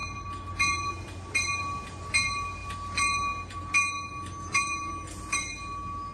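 An Amtrak Capitol Corridor train's bell ringing at a steady pace, a little more than one ring a second, as the train stands at the station, over a low engine rumble. The ringing stops near the end.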